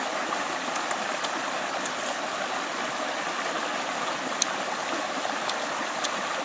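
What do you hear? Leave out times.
A small rocky stream rushing steadily over stones, with a few faint clicks above the flow.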